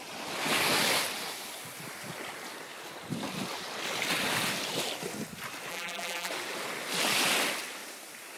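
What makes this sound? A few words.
waves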